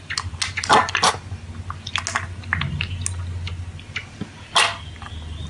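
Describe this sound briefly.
A piglet slurping and lapping milk from a stainless steel bowl: irregular wet smacks and clicks.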